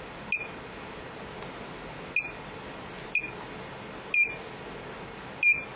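Hitec Aurora 9 radio transmitter beeping as its touch screen is pressed: five short, high beeps, unevenly spaced, one for each key press.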